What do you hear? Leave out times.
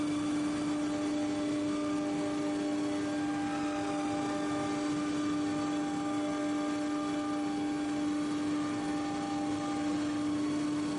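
CNC wood router's spindle milling a wood panel: a loud, steady spindle whine over the noise of the cut.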